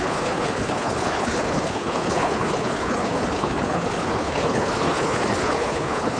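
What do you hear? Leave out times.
Choppy water and a passing ship's wake splashing and lapping in a steady wash, with a faint steady hum from the passing general cargo ship.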